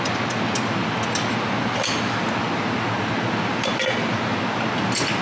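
Rear drum brake shoes and their metal hardware being handled onto the backing plate, giving a few sharp metallic clinks spaced a second or two apart, two of them close together about three and a half seconds in, over a steady background hiss.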